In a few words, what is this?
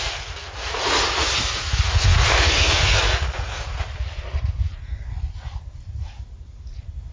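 curtain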